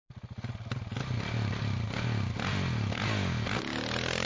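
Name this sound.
motorcycle engine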